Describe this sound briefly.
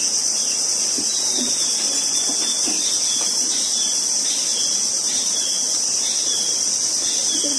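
Steady, high-pitched chorus of insects shrilling.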